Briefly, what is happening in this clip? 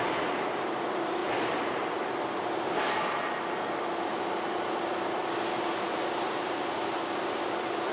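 Steady, loud machinery noise of a steel forging works.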